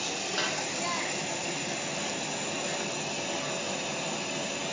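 Stir-frying in a carbon-steel wok over a high-flame restaurant wok burner: the burner runs with a steady rushing noise under the sizzle of the food, while a metal spatula and ladle scrape and knock against the wok, with one sharp knock about half a second in.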